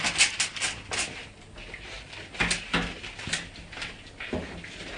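Wicker wastebasket scraping and knocking on a tiled floor as a bull terrier puppy shoves it along with its head inside: a quick run of scrapes in the first second or so, then scattered single knocks.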